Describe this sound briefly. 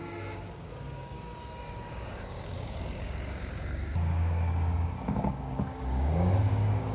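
Semi-trucks driving past one after another, their diesel engines rumbling.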